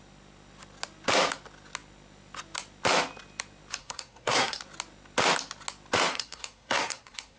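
Tanio Koba VP70 gas blowback airsoft pistol being fired, about seven sharp reports at uneven intervals, each with a short gas hiss as the slide cycles, and lighter mechanism clicks in between.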